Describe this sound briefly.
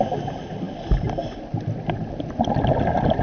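Scuba diver breathing underwater through a regulator.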